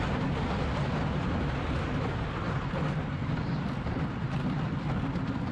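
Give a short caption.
Wooden roller coaster train running along its track, heard from the front seat on board: a steady, loud rumble of the wheels on the rails.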